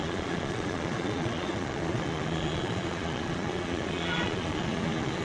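Steady room background noise, an even hiss-like hum with no distinct events, and faint distant voices now and then.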